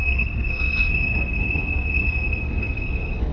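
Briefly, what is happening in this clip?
Alishan Forest Railway narrow-gauge train running with a steady low rumble and occasional knocks from the wheels and track.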